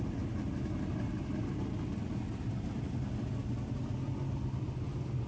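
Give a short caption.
A vehicle engine running steadily, a low drone that holds nearly level throughout with only slight shifts in pitch.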